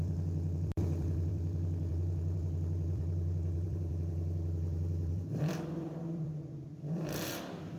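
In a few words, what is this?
car engine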